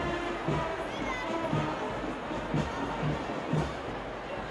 Zürich, Bellevue, Schweiz - Böllerschüsse
Die Zünfte treffen bei dem Sechseläuteplatz ein. Volk, Böllerschüsse.
Sechseläuten ist ein Feuerbrauch und Frühlingsfest in Zürich, das jährlich Mitte oder Ende April stattfindet. Im Mittelpunkt des Feuerbrauchs steht der Böögg, ein mit Holzwolle und Knallkörpern gefüllter künstlicher Schneemann, der den Winter symbolisiert.
Zürich, Switzerland, 18 April